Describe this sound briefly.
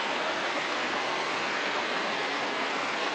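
Shallow creek water rushing over a rocky riffle: a steady, even sound of running water.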